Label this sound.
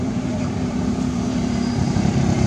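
vehicle engine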